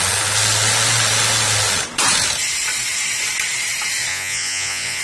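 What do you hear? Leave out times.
Metal hardware of a chain hoist and bomb suspension lugs being handled over a steady hiss of air.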